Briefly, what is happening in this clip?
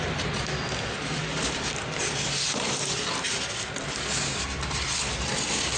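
A small blade scraping and slitting through packing tape and cardboard on a parcel, in irregular scratching strokes, with the rustle and a few sharp knocks of the box being handled and turned.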